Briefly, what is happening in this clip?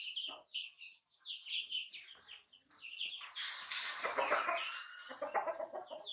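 Chickens clucking and young chicks peeping in quick, short high calls.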